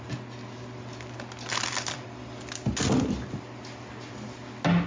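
Rustling and crinkling of plush dog toys being handled in a toy bin, in a few short bursts, with a sharp bump near the end.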